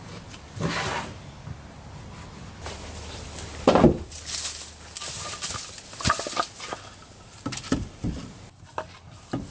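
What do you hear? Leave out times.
Scattered knocks, scrapes and rustles of hand work on a wooden bench, coming at irregular intervals, with some footsteps.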